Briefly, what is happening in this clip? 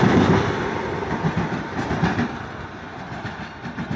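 TEM18DM diesel shunting locomotive running light past at close range.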